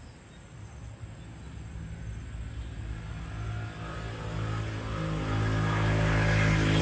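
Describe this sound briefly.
A passing engine.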